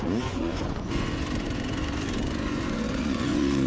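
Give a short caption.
Dirt bike engine heard up close from the bike itself while riding a rough forest trail, its note rising and falling constantly as the throttle is opened and closed.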